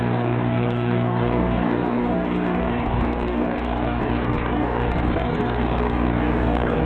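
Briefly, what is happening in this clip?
FPV quadcopter's electric motors and propellers humming and whining continuously, picked up onboard.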